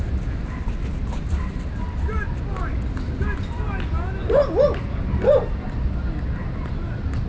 New York, Washington Square, dogs reserved place.
NY, USA, 8 September 2010